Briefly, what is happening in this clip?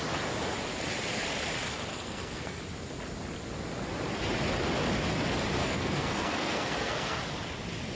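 Ocean surf breaking on the beach.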